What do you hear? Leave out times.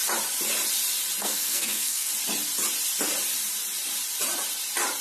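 Chopped potato and vegetables sizzling in hot mustard oil in a steel kadhai, with a steel spoon scraping and clinking against the pan as they are stirred. The sizzle is steady, and the clinks come irregularly throughout.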